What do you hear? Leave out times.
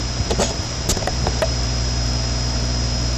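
Handling noise from a camera being moved about in a towel.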